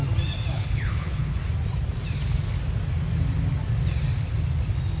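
Outdoor ambience dominated by a steady low rumble, with a few faint high calls over it; one call about a second in slides down in pitch.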